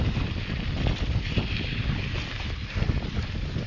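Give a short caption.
Wind buffeting the microphone of a chest-mounted camera on a mountain bike riding a dirt trail: a loud, uneven low rumble.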